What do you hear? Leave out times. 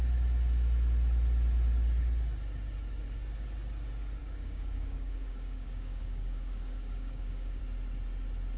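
2011 Lexus IS250C's 2.5-litre V6 idling with the air conditioning running, heard from inside the cabin as a steady low drone.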